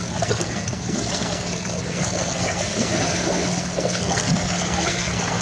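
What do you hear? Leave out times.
Small waves lapping and sloshing right at a microphone held at the water's surface, a steady busy watery splashing. A faint low hum sits under it for much of the time.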